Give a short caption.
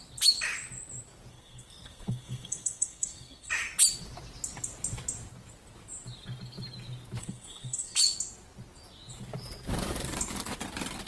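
Small wild birds calling.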